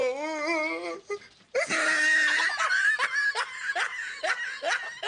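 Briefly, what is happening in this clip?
Loud laughter: a short wavering vocal sound.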